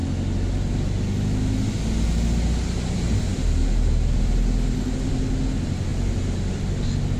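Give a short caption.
A single-deck bus's diesel engine heard from inside the passenger cabin, pulling along under load with the noise of a burst turbo exhaust.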